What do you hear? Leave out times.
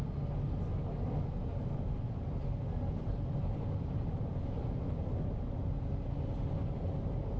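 JR Kyushu 817 series electric train running along the line: a steady, loud rumble of wheels on rail.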